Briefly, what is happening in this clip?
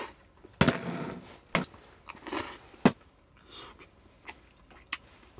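A person eating with chopsticks and a spoon from metal camp bowls: repeated short clinks of utensils against the bowls, with longer soft stretches of eating sounds in between.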